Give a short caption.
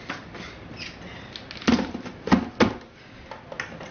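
Countertop blender: a few knocks and clicks as the jar is set on the base.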